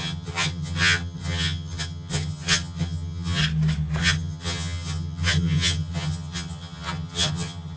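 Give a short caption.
Silicone spatula stirring and scraping dry graham cracker crumbs around a nonstick frying pan, as the crumbs toast with butter: faint, irregular scratching and small ticks. Under it runs a steady low hum.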